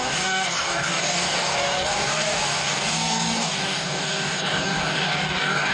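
A motor running steadily, its pitch holding and then shifting up or down in steps every second or so, as with throttle changes.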